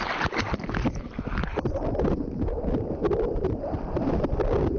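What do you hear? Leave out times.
Seawater rushing and splashing right at the microphone as a surfboard catches and rides a wave, with wind buffeting the mic.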